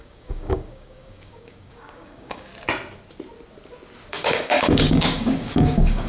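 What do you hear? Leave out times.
Slime ingredient bottles being shaken and handled at a table.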